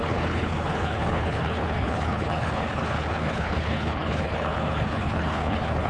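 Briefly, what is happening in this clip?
Motor and propeller of the aircraft carrying the camera running steadily at cruise.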